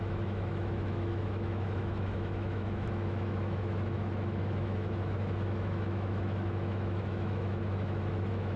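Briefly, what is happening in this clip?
Massey Ferguson 31 combine harvester running under load while cutting and threshing oats: a loud, steady drone of engine and threshing machinery with an unchanging low hum.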